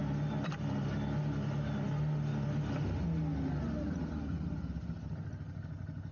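CFMoto CForce 1000 ATV's V-twin engine running as it is ridden, its pitch rising and falling with the throttle and growing quieter over the last two seconds. A single brief knock comes just under half a second in.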